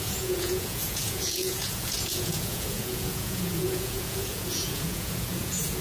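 Clear plastic wrapping on an artificial flower bouquet crinkling in a few short rustles as it is handled, the loudest about one and a half seconds in. Underneath, a bird coos over and over at a low pitch.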